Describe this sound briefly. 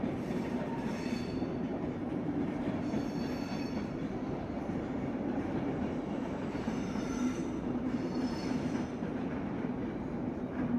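Loco-hauled passenger train with an SBB Re 460 electric locomotive rolling through station tracks. Wheels rumble and squeal briefly now and then on the curves and points.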